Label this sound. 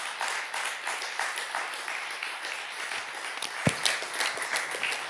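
applause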